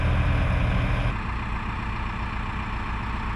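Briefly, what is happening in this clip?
Mobile crane's diesel engine running steadily during a heavy lift.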